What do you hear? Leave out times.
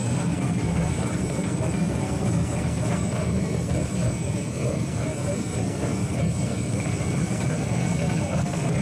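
Needle-shaped bread crumb extrusion line running: a steady machinery drone with a strong low hum and a constant high whine, and a few faint knocks.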